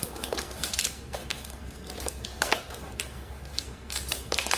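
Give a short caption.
Foil toy packet crinkling and crackling as it is cut open and handled, a dense run of small irregular crackles.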